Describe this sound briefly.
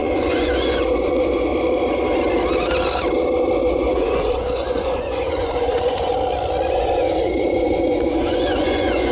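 Cross RC KrAZ 260 6x6 scale RC truck crawling over rocks and mud, its motor and geartrain giving a steady whine.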